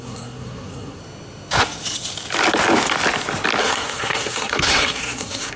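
Dry sand-cement cast being crushed by hand. A sharp crack comes just under one and a half seconds in, then gritty crunching and cracking as the cement crumbles, with another loud crack about four and a half seconds in.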